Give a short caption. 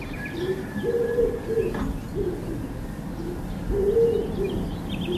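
A nature-sounds recording played back on a Unitra Uwertura M1417S reel-to-reel tape recorder.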